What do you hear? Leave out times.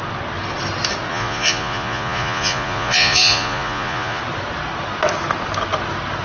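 Steel spoon clinking against the rim and sides of a stainless steel grinder jar as sugar is tipped onto chopped carrots: a few scattered light taps.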